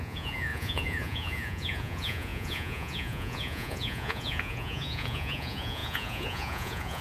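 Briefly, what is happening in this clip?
Songbirds singing, short falling chirps repeated in quick runs, over a steady low rumble of outdoor background noise.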